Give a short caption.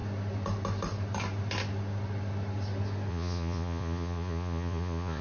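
Metal spoon clinking and scraping against a stainless steel frying pan while stirring thick, simmering tomato sauce.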